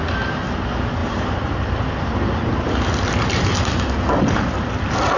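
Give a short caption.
Semi-truck diesel engine running at low revs as the tractor-trailer backs up, a steady low rumble.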